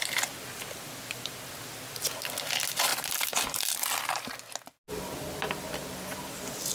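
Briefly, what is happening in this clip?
Slime being worked by hand. First, thick yellow slime is pulled and torn apart with a run of crackling, tearing sounds.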